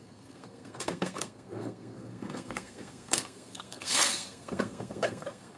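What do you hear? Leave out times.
Handling noises of a plastic three-pin mains plug and a screwdriver.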